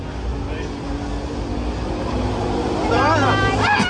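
Low steady rumble of a passing vehicle, then near the end a woman's startled cry breaking into laughter as the hidden bushman jumps out at her.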